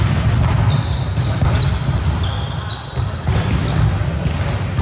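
Basketball being dribbled on a gym court, irregular thumps of the ball, mixed with short high squeaks.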